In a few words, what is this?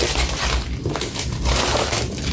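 plastic wrap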